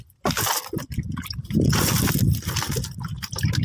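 Wet fish being handled and dropped into a woven plastic sack: irregular wet slaps and squelches with rustling of the sack, busiest about two seconds in.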